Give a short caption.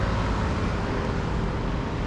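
Steady road traffic noise of cars running along a busy city street, a continuous low rumble of engines and tyres.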